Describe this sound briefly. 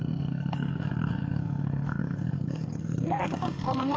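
A steady low engine drone runs throughout.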